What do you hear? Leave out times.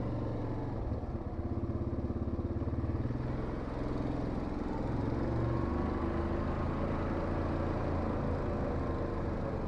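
A 2017 Yamaha Grizzly 700 ATV's single-cylinder engine running steadily under way. Its pitch rises and falls gently with the throttle as it rides along a gravel trail.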